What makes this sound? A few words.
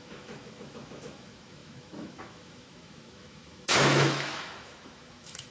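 revolver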